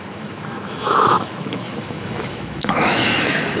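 A man taking a short sip from a mug, heard as a brief slurp about a second in. A single click follows near the three-second mark, then a breathy noise just before he speaks again.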